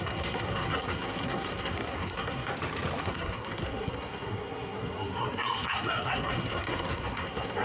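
German shepherd puppy whining and yipping to be let back in, with short high cries near the start and a quick run of them about five and a half seconds in. His paws scratch and tap against the glass sliding window.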